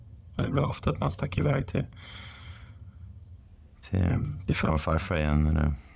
Topology of Homecoming
Imagine walking down a street you grew
up on. Describe every detail you see along
the way. Just simply visualise it in your mind.
At first your walks will last only a few minutes.
Then after a week or more you will remember
more details and your walks will become longer.
Five field recordings part of a new work and memory exercise by artist Stine Marie Jacobsen 2019.
Stine Marie Jacobsen visited the Swedish city Tranås in spring 2019 and spoke to adult students from the local Swedish language school about their difficulties in learning to read and write for the first time through a foreign language. Their conversations lead her to invite the students to test an exercise which connects the limited short term memory with long term memory, which can store unlimited amounts of information.
By creating a stronger path between short and long term memory, perhaps more and new knowledge will symbolically and dynamically merge with one’s childhood street and culture.
Götaland, Sverige, 12 July